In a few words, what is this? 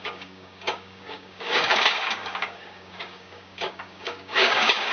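tractor engine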